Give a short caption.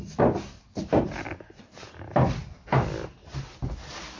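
A shovel knocking and scraping on the wooden floor of a goat stall as it is mucked out: about six irregular knocks and scrapes.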